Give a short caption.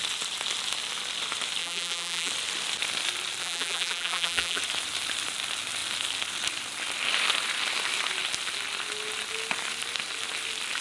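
Lamb chops and potato slices sizzling on a hot steel saj pan: a steady frying hiss flecked with small crackles, swelling louder a few times.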